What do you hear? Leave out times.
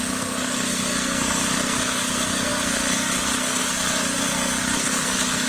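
Small gasoline engine running steadily at an even idle.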